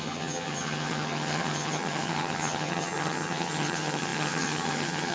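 Outdoor ambience: a low, steady rumble like a distant motor vehicle, growing slightly louder toward the end, with short high insect chirps now and then.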